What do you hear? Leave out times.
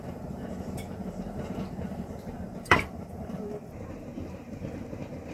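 Kitchen cookware handling over a steady low background hum.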